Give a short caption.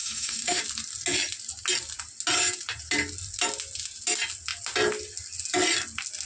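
Dried red chillies, garlic and green chillies sizzling in mustard oil on a hot tawa. A spatula scrapes and turns them across the pan in quick, irregular strokes.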